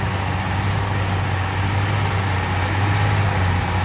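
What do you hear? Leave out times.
Large tractor diesel engine running steadily at constant speed, with a slight regular wavering in its note.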